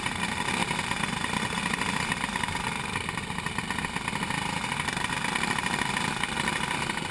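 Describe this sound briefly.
Racing go-kart engine running hard at racing speed, heard from on board the kart.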